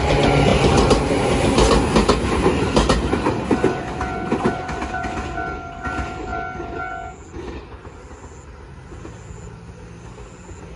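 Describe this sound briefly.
Level-crossing alarm ringing in a steady repeating ding while a Tobu Koizumi Line train passes over the crossing.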